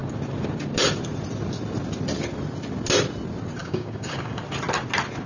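Two sharp plastic clicks about two seconds apart as screw terminal blocks are snapped onto a metal DIN rail, followed by a few fainter clicks and taps.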